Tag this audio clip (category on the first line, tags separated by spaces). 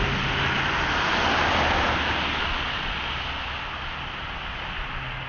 Sound effects > Vehicles
rainy field-recording automobile car drive vehicle